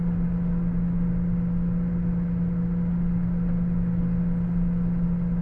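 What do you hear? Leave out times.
Fendt combine harvester's diesel engine running steadily as the machine travels, a constant droning hum.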